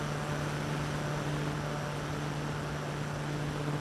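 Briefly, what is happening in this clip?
Brushless electric outrunner motor and propeller of a Parkzone Radian RC glider running steadily under power, heard from on board, with a steady hiss of air.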